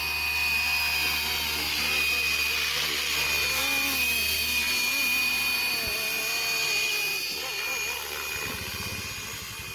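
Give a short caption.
FW450 RC helicopter flying, its rotor whirring over a steady high motor whine. It grows louder as the helicopter comes down close to land.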